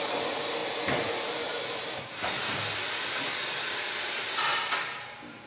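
Air hissing steadily out of a pickup truck tire through its rubber valve stem with the valve core removed, deflating the tire. The hiss dips briefly about two seconds in and fades out over the last second or so.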